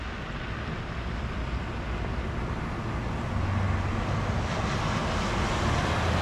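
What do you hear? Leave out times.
Traffic on a flooded road.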